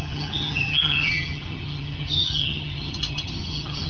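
A small bird chirping, a few short high notes that slide downward, in two groups, over a steady low background hum.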